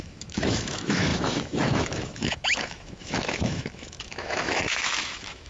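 Crunching and rustling of frosted dry leaves and grass in irregular bursts, with a short rising squeak a little under two and a half seconds in.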